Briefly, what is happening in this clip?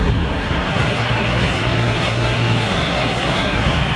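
Construction site noise: machinery engines running with a steady low rumble, broken by a series of sharp metallic knocks and clanks.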